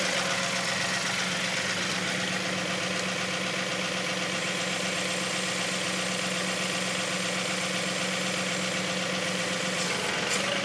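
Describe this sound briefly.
John Deere 2038R compact tractor's three-cylinder diesel engine running steadily at about 1400 rpm.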